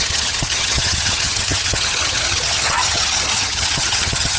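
Ground firework fountain spraying sparks: a steady hiss with scattered sharp crackling pops at irregular intervals.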